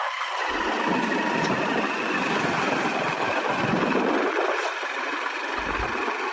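Motorcycle riding along a road, its engine running under a steady rush of wind and road noise, a little louder near the end.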